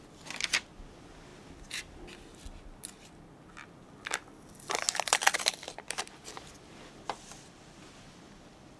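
Small objects being handled at a breakfast table: scattered light clicks and taps, with a dense burst of crinkling and clicking about four and a half seconds in.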